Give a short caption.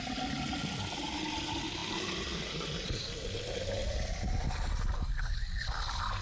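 Tap water running into a welded stainless exhaust downpipe to fill it for a leak test; the pitch of the filling sound shifts as the pipe fills.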